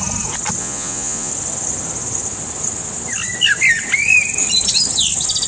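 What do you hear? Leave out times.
Male Eurasian blackbird singing.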